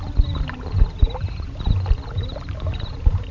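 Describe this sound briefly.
Small waves lapping and knocking against a fishing boat's hull in irregular low thumps, with a high chirping repeating steadily in the background.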